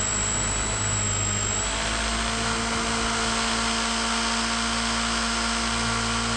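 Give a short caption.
Model airplane's motor and propeller heard from an onboard camera, running steadily with small shifts in pitch.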